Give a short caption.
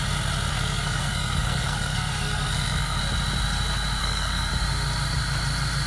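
2007 LBZ Duramax 6.6-litre turbo-diesel V8 pickup running at idle as it creeps forward, a steady diesel rumble. A thin high whine sits over it and shifts in pitch a few times.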